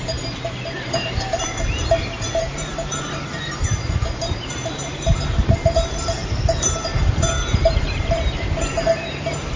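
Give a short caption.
A small cowbell on a grazing cow clinks and rings irregularly as the cattle crop grass, with many short light clicks.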